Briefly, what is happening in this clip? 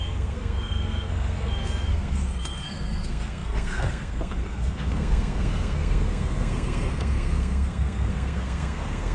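DAF XF 480 diesel engine idling, heard from inside the cab.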